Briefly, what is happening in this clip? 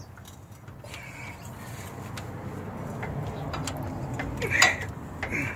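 Metal clicks and clinks from working a bottle jack in a homemade ball joint press frame.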